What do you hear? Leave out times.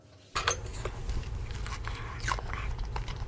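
A metal spoon clicks and scrapes in a glass cup while ice cream is scooped, in sharp separate clinks.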